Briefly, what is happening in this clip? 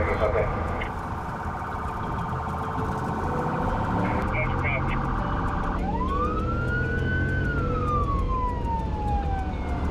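Police patrol vehicle's siren heard from inside the cab on an emergency run. It gives a fast warbling yelp for most of the time.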